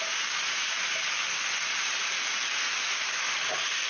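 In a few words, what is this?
frying food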